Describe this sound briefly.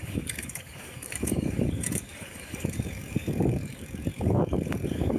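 Wind rumbling on the microphone, swelling and fading unevenly, with road noise and faint ticking and rattling while moving along a street.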